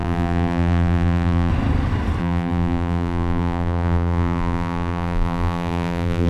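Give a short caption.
Street traffic: vehicle engines running and passing in a steady low rumble.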